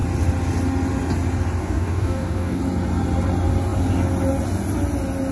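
XCMG XE215C hydraulic excavator's diesel engine running steadily while the machine swings and digs with its arm and bucket.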